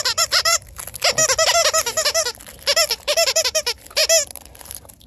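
Squeaker inside a plush dinosaur dog toy squeaking over and over in quick runs as the puppy bites it, each squeak a short rise-and-fall of pitch, several a second. The squeaking stops a little over four seconds in.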